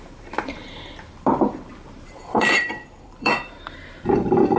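Small drinking glasses and dishes being handled and set down on a table: several separate clinks and knocks, one about halfway through ringing briefly, with a quick run of knocks near the end.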